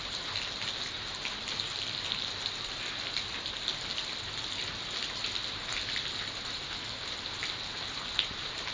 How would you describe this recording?
Rain, Binaural recordings, Sony PCM D100+ Soundman OKM II